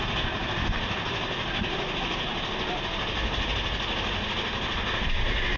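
Big Thunder Mountain Railroad mine-train roller coaster running along its track: a steady rushing rumble of the cars on the rails, with a few low knocks. The noise drops away abruptly near the end.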